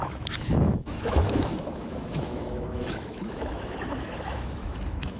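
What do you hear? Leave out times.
Kayak paddling on a river.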